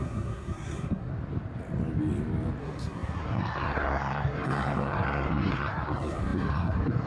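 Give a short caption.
An aircraft passing overhead.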